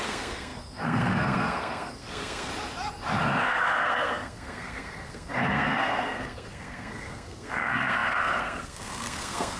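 Breathy, huffing grunts voiced by an actor playing a sasquatch: four of them, each about a second long, a couple of seconds apart.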